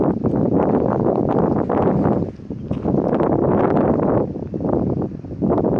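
Gusts of wind buffeting the microphone: a loud, rushing noise that dips briefly about halfway through and again near the end.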